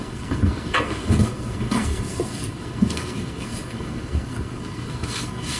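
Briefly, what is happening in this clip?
Scattered light clicks, taps and rustles of hands handling the braided supply lines and brass fittings under a tankless electric water heater, checking the connections for leaks. A faint steady low hum runs underneath.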